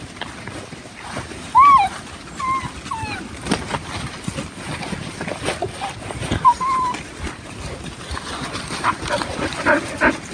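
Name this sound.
puppy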